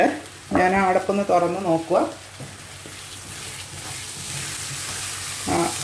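A voice speaks briefly, then chana dal and coconut paste sizzle in a frying pan with a steady hiss that slowly grows louder over about three seconds.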